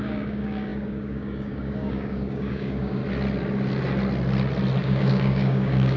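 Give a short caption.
Two Miles Magister trainers' four-cylinder de Havilland Gipsy Major engines and propellers droning steadily in a formation flypast.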